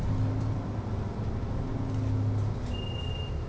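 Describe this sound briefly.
City bus engine and drivetrain running under way, its pitch stepping up and down.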